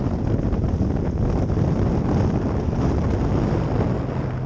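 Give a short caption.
Wind buffeting an action camera's microphone on a sailing catamaran, with water rushing and splashing along the hull as the boat sails.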